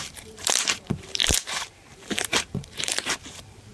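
Clear slime being squeezed and pressed in the hands, giving about five short, sharp squishing crackles; the loudest comes about one and a half seconds in.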